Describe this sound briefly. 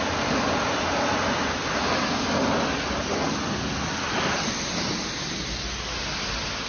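High-pressure water spray from a self-serve car wash wand hitting a car's bodywork: a steady hiss that swells and eases as the jet moves over the panels.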